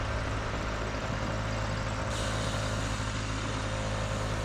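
Motorcycle engine running steadily at a low hum, with wind and road noise, as heard by a rider on the bike.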